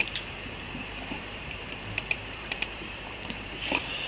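A few scattered key clicks on a computer keyboard: a short cluster right at the start, two pairs of clicks near the middle and one more near the end, over a faint low hum.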